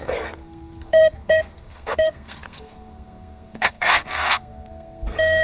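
MD-4030 metal detector beeping as its coil is swept over a freshly dug hole. There are two short beeps, a third just after, and a longer beep near the end, the detector signalling metal still in the ground. Scraping, brushing sounds come between the beeps.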